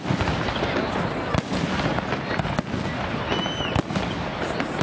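Aerial firework shells bursting one after another over a dense crackle of stars, with many sharp bangs. A short whistle sounds about three and a half seconds in.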